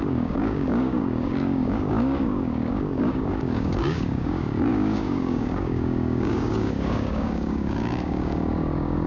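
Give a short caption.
Dirt bike engine heard from on the bike while riding a dusty forest trail, its pitch rising and falling with the throttle and gear changes.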